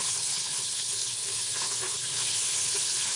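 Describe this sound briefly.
Diced onion and garlic sizzling in hot olive oil in an aluminum pot, just added and starting to fry down. It is a steady hiss with a few light clicks from stirring.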